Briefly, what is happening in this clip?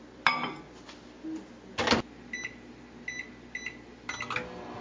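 Kitchen sounds of microwaving oatmeal: rolled oats rattling into a ceramic bowl, a few knocks and a loud clunk as the microwave door shuts.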